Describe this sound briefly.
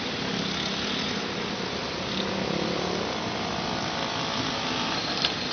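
Road traffic driving through floodwater: motorcycle and vehicle engines running under a steady hiss of water spray.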